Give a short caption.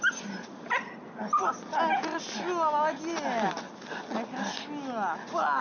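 Belgian Malinois puppy, about three and a half months old, whining and yapping with short barks as it is worked up to bite and tug. Its calls come in quick, irregular bursts that slide up and down in pitch.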